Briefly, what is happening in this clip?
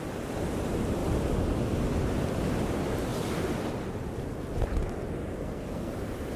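Ocean surf breaking and washing around, a steady rushing noise that swells and eases as the waves come in.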